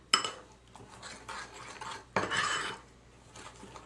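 A utensil stirring a thick batter of ground flaxseed, egg and cream in a ceramic bowl, scraping and knocking against the bowl in irregular strokes, with a sharp knock about a third of a second in and a longer, louder scrape about two and a half seconds in.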